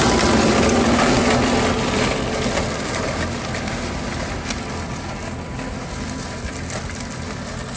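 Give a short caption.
John Deere 5115M tractor's four-cylinder diesel engine running steadily while its Baselier topper cuts back potato stalks.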